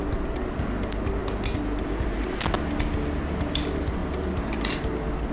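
Small clicks and ticks of the Honor 10's disassembled logic board and metal shield covers being handled between the fingers, with one sharp double click a little under two and a half seconds in, over a low steady hum.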